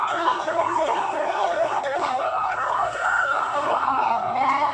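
Several fire engine sirens sounding together: a rapid yelp rising and falling about two and a half times a second over slower wails that glide up and down.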